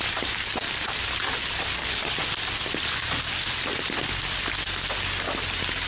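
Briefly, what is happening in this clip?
Steady rain falling, with many separate drops striking close by as small sharp ticks over the even hiss.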